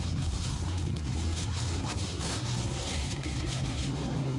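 Steady low hum of a running engine, with light crinkling of a plastic bag worn as a glove while sticky rice is scooped from a cloth-lined container.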